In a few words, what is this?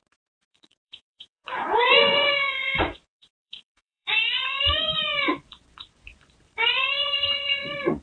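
cat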